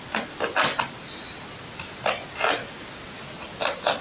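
Small kitchen knife cutting into the skin of a whole cucumber on a wooden cutting board. Faint, short, crisp cuts: a quick cluster of four in the first second, then three more spread through the rest.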